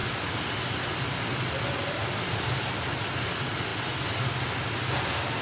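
Steady hiss with a low hum underneath, unchanging throughout: constant room background noise.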